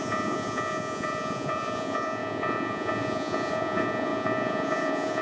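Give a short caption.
Level crossing warning bell ringing in a rapid, even rhythm while a Keikyu 2000 series electric train rolls past over the crossing, its wheels making a steady rumble.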